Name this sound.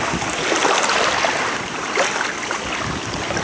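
waves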